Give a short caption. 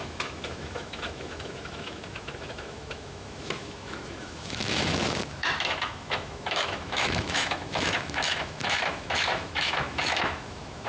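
Hand socket ratchet turning a mounting bolt into a drawer-module bracket.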